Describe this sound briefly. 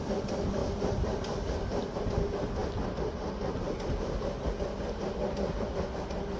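Small British-built Winson steam locomotive hauling two carriages past: a steady hiss of steam mixed with the clatter of wheels on the rails, easing off as the train moves away.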